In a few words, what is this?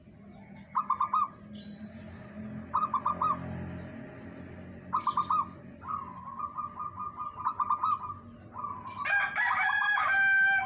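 dove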